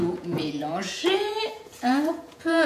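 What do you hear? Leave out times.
Electric hand mixer running steadily, its beaters whisking waffle batter in a stainless steel bowl.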